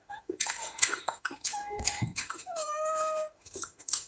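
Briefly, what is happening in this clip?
A house cat meowing.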